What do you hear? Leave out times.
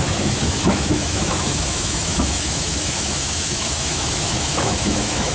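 Steam-hauled train passing: the carriage wheels rolling along the rails.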